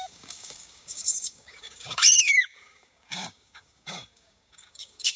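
Macaque calls: a short high-pitched cry at the start, then a loud screech falling in pitch about one and a half seconds in, followed by several shorter harsh calls.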